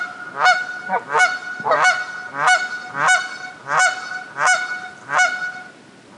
Soundscapes > Nature
Argumentative Canada Geese, Spring Nesting in Western Alberta. April 4, 2025
Recorded April 4, 2025 1130 MDT at Beaver Flats Ponds west of Bragg Creek Alberta. About five pairs of newly returned Canada Geese attempt to establish and protect potential nesting area. 15° C, sunny, low winds. Recorded with Rode NTG5 supercardoid shotgun microphone in Movo blimp on pole, deadcat wind protection. Spectral denoise in Izotope RX10 was used to remove sound of water leaking over nearby beaver dam. Normalization, content cuts, and fades in/out. Thankyou!
geese, goose, honk, honking, nesting